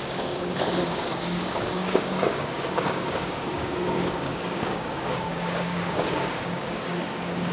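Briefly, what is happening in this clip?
Outboard-powered speedboats running fast over choppy water: a steady multi-engine drone with spray hiss and a few sharp hull slaps on the waves.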